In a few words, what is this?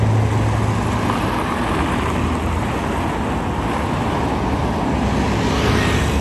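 road traffic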